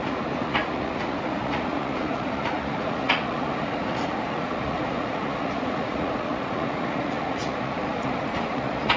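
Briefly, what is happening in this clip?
Scattered light clicks and taps of a metal spoon against a plate and a stainless steel steamer basket as siomai dumplings are set into it one by one, over a steady rushing noise.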